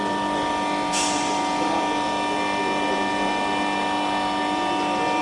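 Hydraulic drive of a Lancaster undercarriage demonstration rig running with a steady hum of several held tones as the leg moves through its geometric lock, with a short hiss about a second in.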